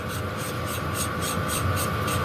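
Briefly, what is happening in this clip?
Small three-jaw lathe chuck being handled and turned in the hands with its jaws out: metal rubbing.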